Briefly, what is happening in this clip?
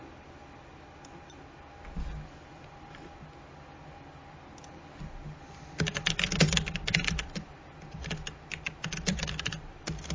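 Typing on a computer keyboard.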